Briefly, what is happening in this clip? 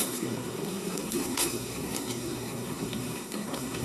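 Powdered starch poured from a box onto a pile in a bowl: a soft patter of small ticks and rustles.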